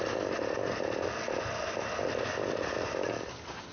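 Electric hand mixer whisking egg whites in a stainless steel bowl: a steady, fast-pulsing whir that stops near the end.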